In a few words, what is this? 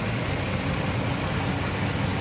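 truck engine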